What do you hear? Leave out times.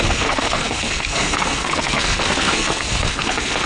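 Intense Tracer mountain bike descending rocky singletrack.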